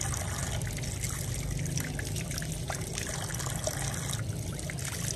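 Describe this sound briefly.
Water running from an outdoor tap in a steady stream and splashing over hands and a baby monkey held under it as it is washed, with small splashes throughout.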